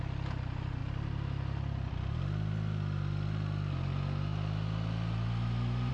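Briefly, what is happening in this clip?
Triumph Trident 660's inline three-cylinder engine pulling at low road speed.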